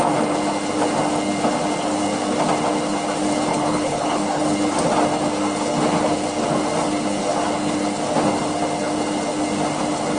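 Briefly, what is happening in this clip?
Hoover VisionDynamic front-loading washing machine tumbling a wet load of laundry in water: a steady motor hum with the swish and slosh of water and clothes in the turning drum.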